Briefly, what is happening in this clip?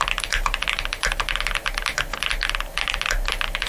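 Fast, steady typing on a Wuque Studio Freya Ultra spring- and gasket-mounted custom mechanical keyboard with factory-lubed Cupid linear switches and GMK Tenshi keycaps. Keystrokes come in a dense run.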